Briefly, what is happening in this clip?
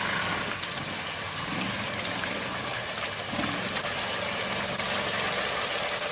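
Mudd Ox amphibious tracked ATV's engine running steadily as the machine pushes through flooded swamp water, growing louder as it approaches.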